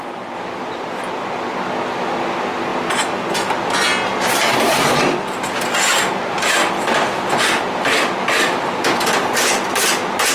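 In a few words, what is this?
angle grinder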